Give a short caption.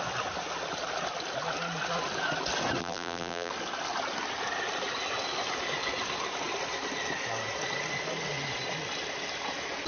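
Shallow creek water running over rocks while a Traxxas Summit RC truck drives through it.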